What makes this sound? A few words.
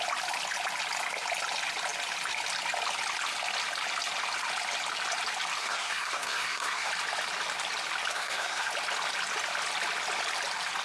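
pouring water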